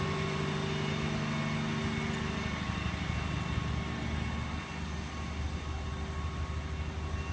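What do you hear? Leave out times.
Crane engine running steadily with a low hum and a few steady whining tones while it lowers a suspended condenser unit.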